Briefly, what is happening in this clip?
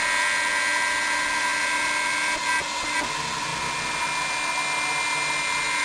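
Home-built CNC milling machine's spindle running a small end mill through a plastic plate: a steady whine with a cutting hiss. Extra whining tones come and go several times as the machine moves through the cut.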